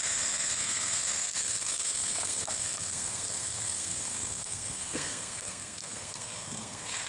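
Radish fry sizzling in a hot metal wok, a steady high hiss that slowly fades as the food is tipped out onto a plate, with a few light clicks.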